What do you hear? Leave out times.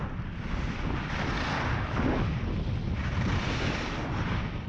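Wind rushing over the camera microphone during a fast ski-slope descent, a steady low rumble.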